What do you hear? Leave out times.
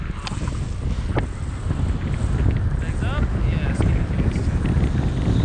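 Airflow buffeting the microphone of a tandem paramotor in flight, a heavy steady rumble with no clear engine note.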